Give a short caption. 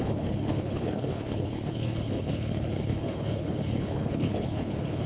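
Harley-Davidson V-twin motorcycle engine running under way, heard close from the front fender over road and wind noise.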